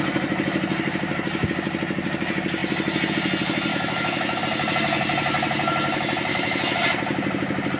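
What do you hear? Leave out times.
Large engine-driven circular saw ripping a thick trembesi (rain tree) plank lengthwise, with the drive engine running steadily underneath.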